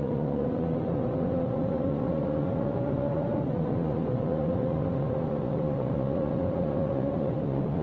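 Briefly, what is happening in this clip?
Motorcycle engine at track speed with wind rush on an onboard camera.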